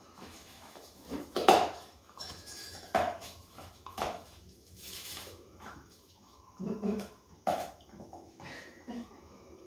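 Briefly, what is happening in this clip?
Dogs gnawing on chew sticks: scattered clicks and crunches of teeth on the sticks.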